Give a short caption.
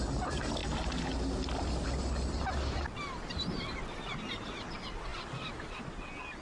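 Birds calling in the background: many short chirps and calls.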